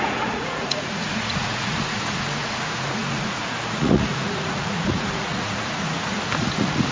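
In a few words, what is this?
wind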